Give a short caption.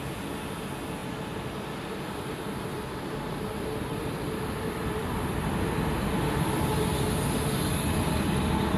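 DB class 143 electric locomotive hauling a double-deck regional train, moving slowly past at close range.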